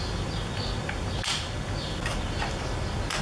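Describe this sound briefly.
Small taps and clicks of hard plastic parts being handled on a radio-controlled truck's steering servo and linkage.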